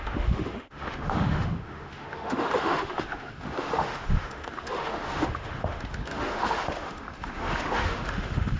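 Water sloshing and splashing in rhythmic surges, about one a second, from steady movement through marsh water toward a downed duck.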